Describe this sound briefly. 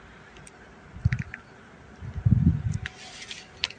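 Handling noise from gloved hands holding and turning a small piece of fresh wild comb.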